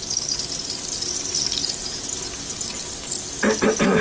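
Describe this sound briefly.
Butter, garlic and seasoning sizzling steadily in an Instant Pot's inner pot on sauté.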